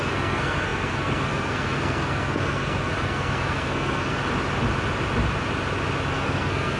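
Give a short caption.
A steady low machine hum.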